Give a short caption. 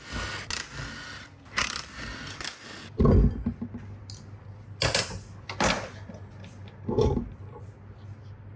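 Old cast-iron bench grinder being dismantled.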